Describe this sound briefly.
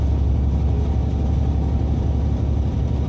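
Inside a moving city bus: the engine and road noise make a steady low rumble as the bus drives along.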